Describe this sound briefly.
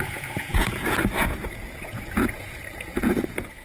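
Scuba diver breathing through a regulator underwater.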